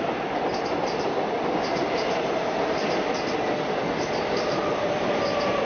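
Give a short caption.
Seoul Subway Line 2 electric trains passing on elevated track, wheels clicking over the rail joints in a regular rhythm under a steady running noise with a slowly falling whine.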